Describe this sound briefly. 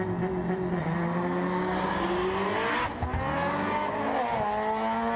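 Drag race cars launching and accelerating at full throttle down the strip.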